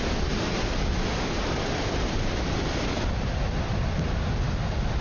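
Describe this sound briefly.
Strong storm wind buffeting the microphone and a tent, a loud steady rushing noise.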